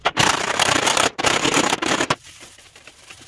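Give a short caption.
Hand block-sanding with 80-grit paper across a welded steel door-bottom panel.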